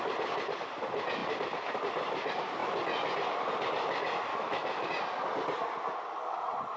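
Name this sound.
train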